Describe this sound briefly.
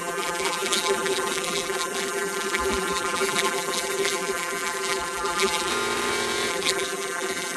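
Battery-powered toy microwave running its cooking cycle: a steady, loud buzzing hum with the turntable turning.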